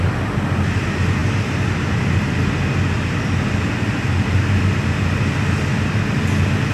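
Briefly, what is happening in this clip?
Steady city traffic noise heard from an elevated metro platform, mixed with the running of Wenhu line rubber-tyred automated trains on the guideway. It is an even, continuous din with a low hum and no single event standing out.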